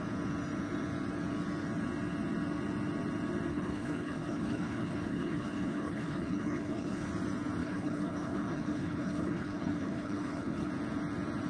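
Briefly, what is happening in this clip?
EOGB Sapphire oil boiler's pressure-jet burner firing steadily at high fire, about 20 bar pump pressure, during combustion setup: a constant fan-and-flame noise with a steady hum and a few high steady tones.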